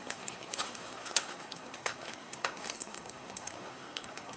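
Cellophane shrink-wrap on a trading-card pack box crinkling as fingers pick at it, trying to get it open: faint, irregular crackles and clicks.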